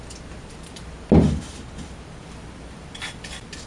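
A single dull thud about a second in as a metal aerosol can of gun oil is set down on the table, dying away quickly, followed by a few faint small clicks from handling the pistol frame near the end.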